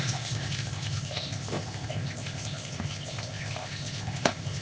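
Steady low electrical hum with faint hiss, and one sharp click about four and a half seconds in.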